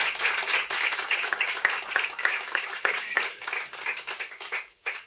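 Small audience applauding: a dense patter of clapping that starts suddenly, thins out over the last two seconds and stops shortly before the end.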